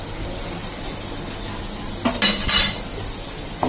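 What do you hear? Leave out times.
Spice paste (masala) frying in oil in a nonstick pan, stirred and scraped with a wooden spatula.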